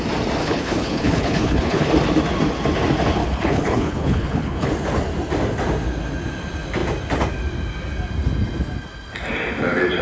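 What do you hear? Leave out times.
PATH Kawasaki PA-5 train approaching and pulling into the station.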